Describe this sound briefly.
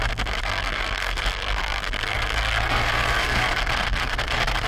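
Quad bike engine running as the machine drives steadily along a rough grassy track, with a constant rushing noise over a low rumble.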